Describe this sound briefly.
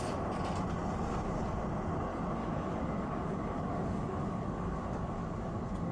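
Vienna street tram rolling along its track, a steady loud rumble of wheels on rails with a low motor hum.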